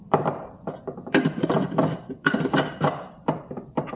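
Metal spoon scooping sugar from a glass jar: a rapid, irregular series of scrapes and clinks against the glass.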